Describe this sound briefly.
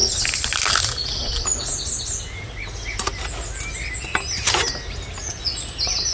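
Firewood being chopped and split: irregular sharp wooden knocks and cracks.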